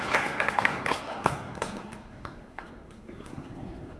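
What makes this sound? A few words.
audience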